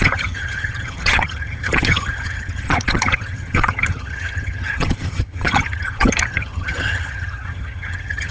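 Muddy water sloshing and splashing right at the microphone as someone wades through a mud pit, with repeated sharp splashes every half second to a second.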